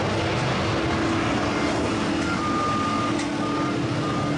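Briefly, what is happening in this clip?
Jet airliner engines running, a steady loud drone with a constant low hum over broad rushing noise.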